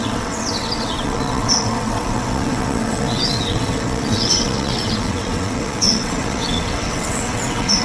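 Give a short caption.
Small birds chirping and calling again and again, a few sharp single chirps standing out.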